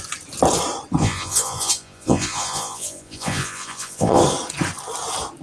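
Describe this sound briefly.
Hands squeezing and working a wet, sticky flour-and-water dough in a glass bowl: faint, irregular squelching and crackling.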